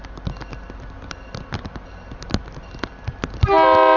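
An MBTA commuter train's multi-chime air horn sounds a loud chord of several steady tones about three and a half seconds in, after light irregular clicking as the train approaches.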